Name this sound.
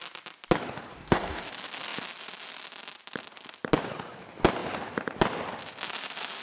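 fireworks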